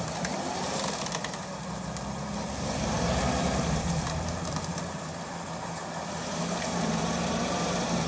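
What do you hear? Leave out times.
UAZ-469 off-road engines working in deep mud. First a steady engine note.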